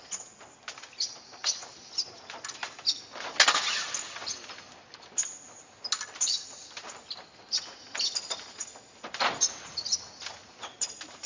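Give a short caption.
Two épées tapping and clashing blade on blade in a bout, with the fencers' footwork on the piste: a long irregular run of short sharp clicks with a high metallic ring, plus a few heavier knocks.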